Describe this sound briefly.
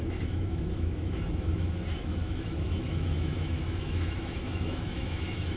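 ThyssenKrupp synergy BLUE lift car travelling downward: a steady low rumble with air hiss.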